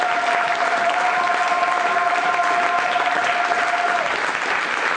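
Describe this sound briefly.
Audience applauding, steady and dense.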